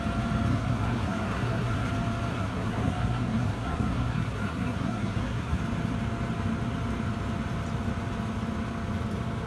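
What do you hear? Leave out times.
Gibson/Nordyne gas furnace running steadily, with its motors giving a low hum and a thin steady whine.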